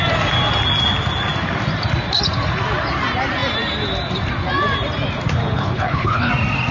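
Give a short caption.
Indoor volleyball match: the ball is struck in rallies with sharp knocks now and then, over players' shouts and calls and the constant chatter of a crowded hall with many courts in play.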